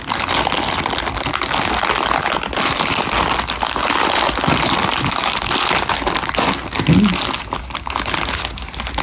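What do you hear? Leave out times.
Plastic bag of miniature figures crinkling and rustling as it is handled and opened.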